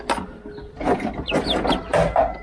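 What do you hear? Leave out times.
A flock of young Silver Laced Wyandotte chickens cheeping continuously as they feed, with many sharp taps of beaks pecking.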